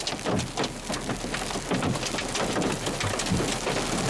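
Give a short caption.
Heavy rain and hail.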